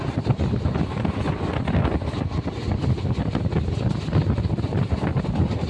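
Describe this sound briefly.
A passenger train running: steady rumble of the wheels on the rails with continuous rattling from the carriage, and wind buffeting the microphone at the open window.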